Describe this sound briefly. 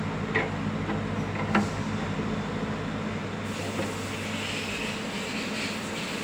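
Steady low machine hum, with a few sharp metallic clicks as a drawbar is pushed and turned by hand into a VMC spindle.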